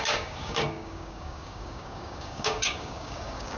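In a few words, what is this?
ratchet wrench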